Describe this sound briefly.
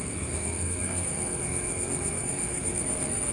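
Steady outdoor background: a high-pitched drone pulsing rapidly and evenly, over a low, even rumble.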